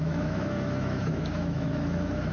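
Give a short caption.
CFMoto CForce 1000 ATV's V-twin engine running steadily at a low, even trail speed of about 17 km/h.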